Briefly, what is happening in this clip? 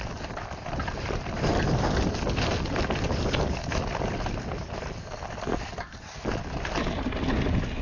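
Mountain bike riding over leaf-covered dirt singletrack, heard from a handlebar-mounted GoPro: tyres crunching through dry leaves and over rocks and roots, with a constant clicking rattle from the bike and a low rumble.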